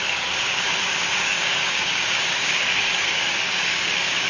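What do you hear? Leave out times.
Jet engines of a regional airliner running on the ramp.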